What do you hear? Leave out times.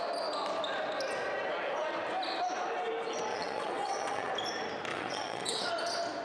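Many overlapping voices chattering in an echoing school gym, with basketballs being bounced on the hardwood floor now and then.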